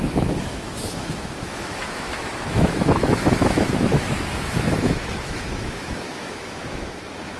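Wind buffeting the microphone: a rushing, rumbling noise that swells in gusts, loudest from about two and a half to four and a half seconds in and easing off after.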